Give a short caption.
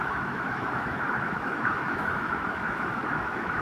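A shallow river rushing over rocks, a steady, even wash of running water.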